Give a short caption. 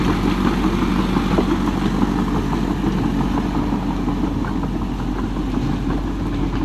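Huina remote-control bulldozer running as it pushes gravel: a steady mechanical hum from its electric drive and tracks, swelling and easing as it works.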